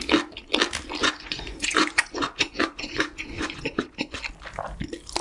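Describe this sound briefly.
Close-miked chewing of a big mouthful of lettuce wrap filled with stir-fried webfoot octopus: crisp leafy crunching and wet chewing in quick irregular strokes.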